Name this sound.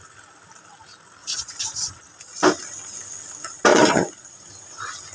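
water tap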